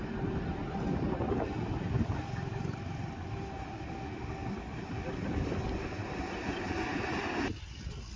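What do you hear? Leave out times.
Motor grader's diesel engine running while its blade scrapes and pushes loose gravel, a continuous grinding rumble.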